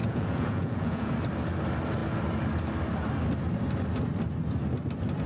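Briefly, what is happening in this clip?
Amusement-park ride train rolling along its track: a steady low rumble from the wheels, with wind buffeting the microphone.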